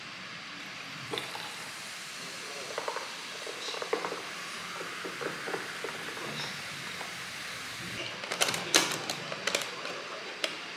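Cola poured from a plastic bottle over ice in a glass, fizzing, with faint clinks. Near the end comes a quick series of sharp clicks as the lid of a plastic snack jar is twisted open.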